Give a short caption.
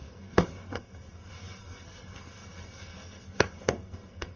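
Hands pressing, folding and slapping a ball of bread dough on a wooden worktop.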